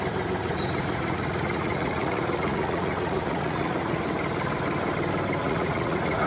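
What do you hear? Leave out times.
Diesel engine of a small two-wheel walking tractor running steadily, with a few faint high chirps above it.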